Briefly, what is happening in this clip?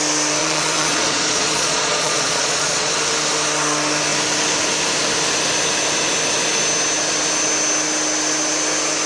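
Oleo-Mac TR 92 E corded electric string trimmer's motor running at a steady full speed with no load, a constant electric-motor hum under a high steady whine.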